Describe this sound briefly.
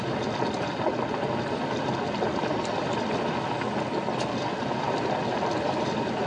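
Steady road noise of a car's tyres rolling slowly over a washboarded gravel road, heard inside the cabin, with scattered sharp clicks of stones.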